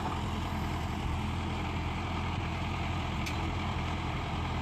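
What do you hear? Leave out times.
A farm tractor's diesel engine runs steadily at low revs as it moves a trailer.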